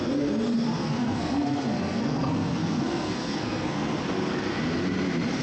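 Several rear-wheel-drive radio-controlled drift cars running together in a tandem drift. Their electric motors whine and shift in pitch as they speed up and slow, over a steady hiss.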